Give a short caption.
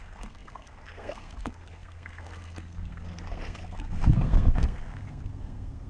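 Kayak paddle strokes splashing into river water, with wind rumbling on the microphone.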